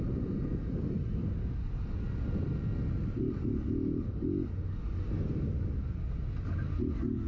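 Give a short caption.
Motorcycle engine running as the bike rides through traffic, a loud, steady low sound.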